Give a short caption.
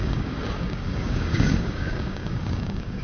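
Outdoor street ambience.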